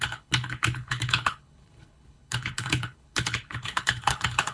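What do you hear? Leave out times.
Fast touch-typing on a Keychron keyboard.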